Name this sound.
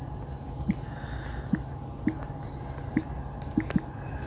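chicken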